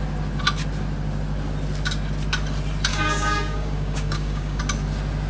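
A vehicle horn toots once, briefly, about two and a half seconds in, over a steady low hum. A few faint clicks come and go.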